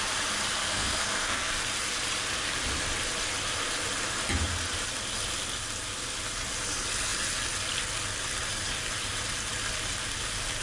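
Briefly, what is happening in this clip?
Chicken leg quarters sizzling in hot oil in a frying pan, a steady high hiss of pan-frying.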